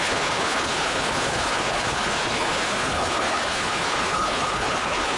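Steady rush of churned water and wind on the microphone as a motor yacht passes, its wake washing. A faint, high, steady whine comes in about halfway through.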